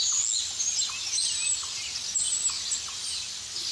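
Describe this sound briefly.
A chorus of many small songbirds chirping and twittering in woodland.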